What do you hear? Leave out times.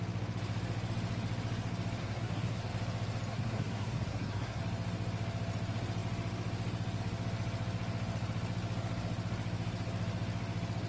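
Ursus C-330 tractor's two-cylinder diesel engine running steadily under load while pulling a plough through soil, heard from inside the cab.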